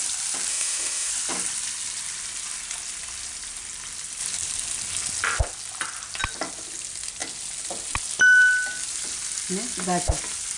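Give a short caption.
Chopped onions and peanuts sizzling in hot oil in a kadai, stirred with a wooden spatula that knocks against the pan a few times.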